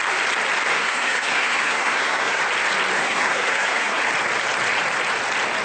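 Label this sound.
applause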